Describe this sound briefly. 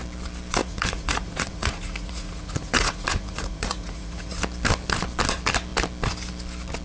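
A deck of tarot cards being shuffled by hand: many quick, irregular card clicks and slaps run on throughout.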